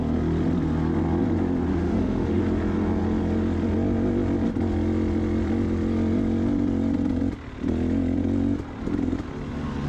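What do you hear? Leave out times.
KTM 250 XC single-cylinder two-stroke dirt bike engine running under changing throttle, its pitch rising and falling.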